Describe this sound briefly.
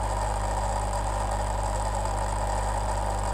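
Steady electrical hum with a faint hiss.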